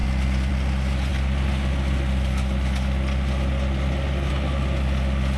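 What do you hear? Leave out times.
Holder M 480 vineyard tool-carrier tractor's engine running steadily.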